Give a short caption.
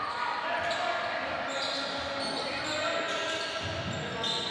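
Basketball game in a gym: a basketball bouncing on the court in repeated sharp knocks, with players' and spectators' voices calling out, echoing in the large hall.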